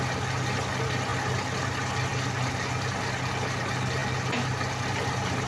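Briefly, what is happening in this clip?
Beef keema simmering in a pan, a faint bubbling hiss over a steady low hum. A metal spatula clicks against the pan a few times.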